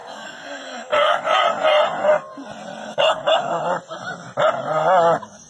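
A dog barking in short, separate barks, about half a dozen, with a longer wavering call a little after four and a half seconds in.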